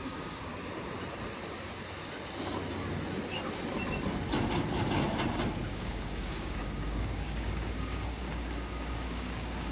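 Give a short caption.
Heavy diesel earthmoving machinery running: a tracked excavator loading dirt and rock into dump trucks, with brief clattering as material lands in the steel dump bodies.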